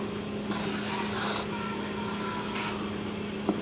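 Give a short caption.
Marker pen scratching across paper in short strokes over a low steady hum.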